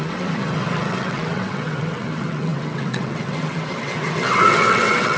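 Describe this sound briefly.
Road vehicle noise.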